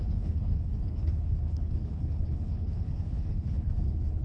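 A fishing boat's engine running with a steady low hum, with some wind noise on the microphone.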